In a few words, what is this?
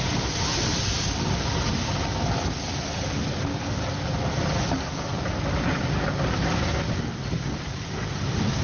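steam train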